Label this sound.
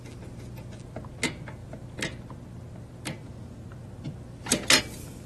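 pliers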